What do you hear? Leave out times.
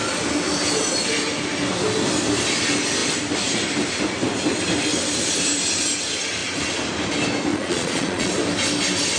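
Freight train of open-top coal cars rolling past close by: steel wheels clicking over the rail joints and squealing on the rails.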